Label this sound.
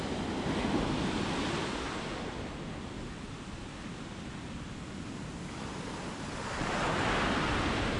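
ocean waves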